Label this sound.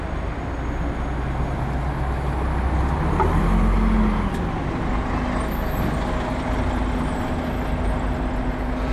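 bus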